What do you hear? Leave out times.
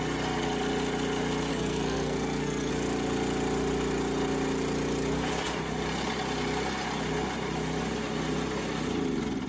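Small Harbor Freight gas engine running hard, belted to a V8 Cummins diesel to crank it over for a start.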